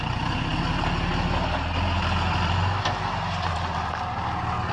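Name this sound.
diesel truck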